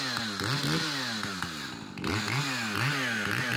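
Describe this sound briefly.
Echo CS-590 two-stroke chainsaw, fitted with a new carburettor and a gutted muffler, running.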